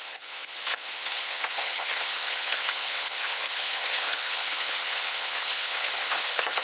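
Rain falling outside, a steady hiss that grows a little louder after the first second. A few light clicks and taps come in the first second and again near the end.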